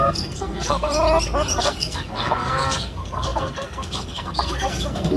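A flock of Cochin chickens clucking and calling, with a few short pitched calls rising above the lighter chatter.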